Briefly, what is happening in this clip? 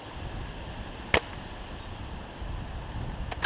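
Sharp, short cracks of airsoft play: one.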